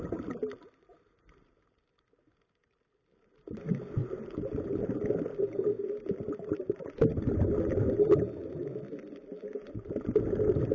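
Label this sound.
underwater bubbles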